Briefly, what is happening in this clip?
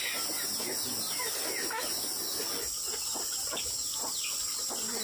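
Domestic chickens clucking in a farmyard, short scattered calls at a low level.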